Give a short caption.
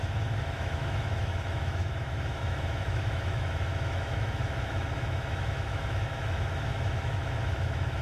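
Single-engine light aircraft's engine and propeller droning steadily, heard inside the cockpit: a deep, even throb with a few steady higher tones above it.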